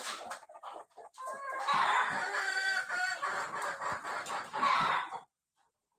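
Flock of Kadaknath chickens clucking, with a long rooster crow from about one and a half seconds in. After a short silence, another call comes near the end.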